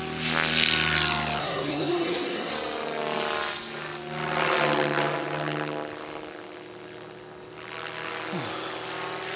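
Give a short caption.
Radio-controlled model helicopter flying 3D aerobatics: the steady whine of its motor and spinning rotor, stepping up and down in pitch and swelling and fading in loudness as it manoeuvres.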